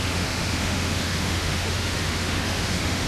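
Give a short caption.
Robinson R22 helicopter in flight: a steady, loud rush of wind and rotor noise over a constant low drone, with wind hitting an outboard arm-mounted microphone.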